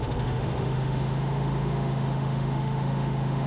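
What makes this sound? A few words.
lawn mower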